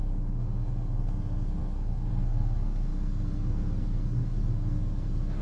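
A steady, low rumbling drone with a few held hum tones cuts in suddenly out of silence. Near the end it gives way to the chatter of a crowd.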